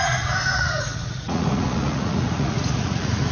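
A drawn-out animal call, high and pitched, lasting about two seconds, which cuts off abruptly and gives way to a steady low rumble.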